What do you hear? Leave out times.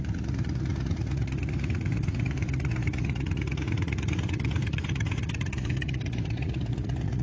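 V-twin cruiser motorcycle engine idling steadily, a loud even rumble.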